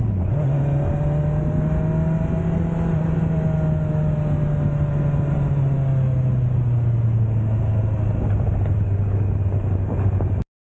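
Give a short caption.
Kawasaki Z900 inline-four engine through its stock exhaust while riding.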